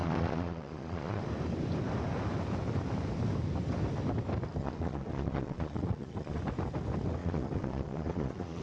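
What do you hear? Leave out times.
Wind rushing loudly and steadily over the microphone of a camera on a moving motorcycle, with road and vehicle noise underneath.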